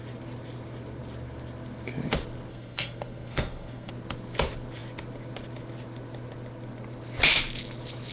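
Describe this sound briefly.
Flint knapping: a hand-held knapping tool clicking sharply against the edge of a flint piece, several separate ticks spread out.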